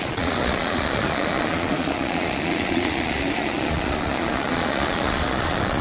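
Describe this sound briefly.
Steady rush of a rocky mountain stream's flowing water.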